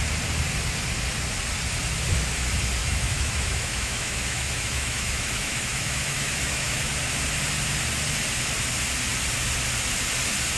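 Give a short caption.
Kato N scale model trains running around the track.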